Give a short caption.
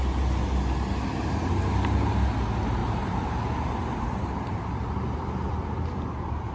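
Steady city road traffic, with one car driving past close by.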